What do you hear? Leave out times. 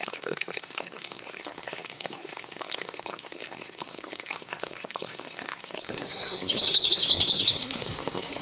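Thin stream of water from a small homemade pump's pipe pouring into a shallow sand pond, a steady trickling splash.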